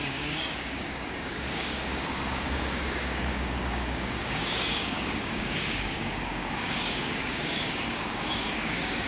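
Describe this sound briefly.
Outdoor construction-site and road-traffic noise.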